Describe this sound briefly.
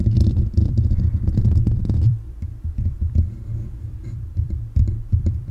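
Bare fingertips tapping rapidly on a microphone's metal mesh grille, picked up right at the capsule as a dense, muffled low patter.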